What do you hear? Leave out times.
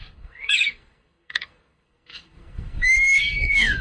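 Amazon parrot calling.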